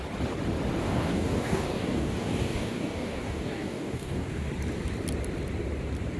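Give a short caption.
Ocean waves washing, with wind buffeting the microphone.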